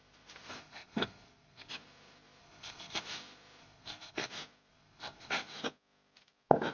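Kitchen knife chopping raw horse mackerel on a wooden cutting board: a dozen or so soft, irregular knocks of the blade through the fish onto the board, with one louder knock near the end.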